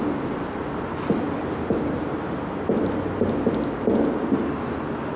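A pen tapping and scratching on the surface of an interactive whiteboard as words are written by hand: a string of light, irregular taps, about two a second.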